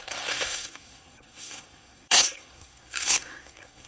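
A person biting into and chewing crisp lettuce leaves: a few crunches, with two sharp, loud ones in the second half.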